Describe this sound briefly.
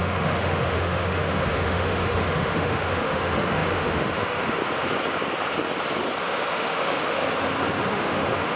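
Diesel engines of Shantui DH17C2 crawler bulldozers running steadily while they push dirt.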